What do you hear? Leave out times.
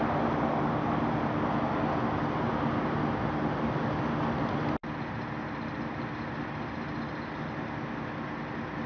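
Steady outdoor traffic and engine noise: a low running hum with a few held tones under a wash of road noise.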